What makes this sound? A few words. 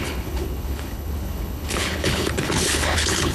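paper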